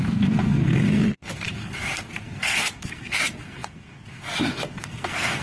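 Sandpaper rubbed by hand over the body panel of an old Mitsubishi Canter truck cab, giving a series of short, uneven scraping strokes. Before them, a low drone is the loudest sound and cuts off abruptly about one and a half seconds in.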